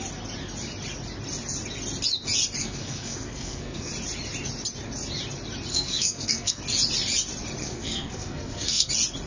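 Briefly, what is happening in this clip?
A flock of lovebirds chattering: high, shrill chirps in quick, irregular clusters, over a steady low background hum.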